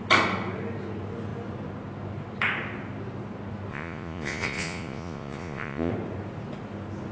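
Three-cushion carom billiards shot: the cue tip strikes the cue ball with a sharp click about a third of a second in, the loudest sound, followed by further clicks and knocks as the balls hit each other and the cushions, including a quick cluster a little past the middle. The shot scores a point.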